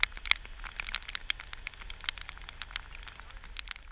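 Heavy rain, drops ticking sharply and irregularly on the microphone, over the hiss of a van pushing through flood water on the road, which thins out about three seconds in.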